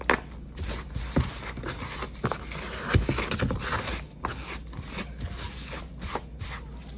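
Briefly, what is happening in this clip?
Gloved hands crumbling dried Ajax, Pine-Sol and Palmolive paste in a plastic tub: dry, crunchy crackles and sharp snaps at irregular intervals, with a softer gritty crumbling between them.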